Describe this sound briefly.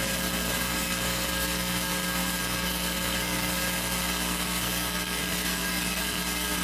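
Steady electrical mains hum with faint hiss, no other sound of note.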